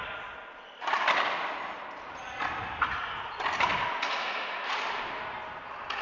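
A racquetball being bounced and then struck on a serve: several sharp smacks of ball on floor, racquet and wall, each ringing on in the echo of the enclosed court.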